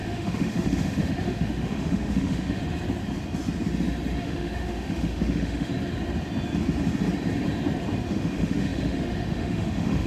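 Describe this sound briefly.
Tank cars of a freight oil train rolling past close by in a steady, loud rumble, their steel wheels clacking over the rail joints. A faint thin high tone runs through the whole passage.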